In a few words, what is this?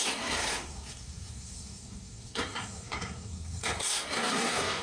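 tools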